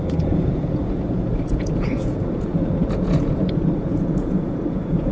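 Steady low rumble of a car being driven, engine and road noise heard from inside the cabin, with a few faint clicks.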